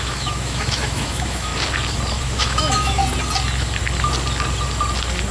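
Outdoor countryside ambience: scattered short animal calls and chirps over a steady low rumble.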